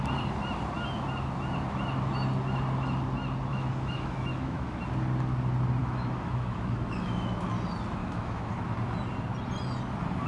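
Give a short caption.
A flock of gulls calling, long runs of short, quickly repeated calls that come and go, over a steady low hum of an engine running.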